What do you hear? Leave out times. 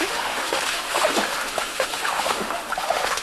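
Golden retrievers wading and splashing through a shallow, fast river, irregular splashes over the steady rush of the current, coming in two busier spells.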